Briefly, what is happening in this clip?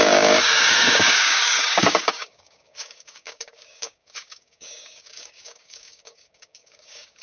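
Jackhammer breaking up a concrete slab, running in long bursts with short pauses between them.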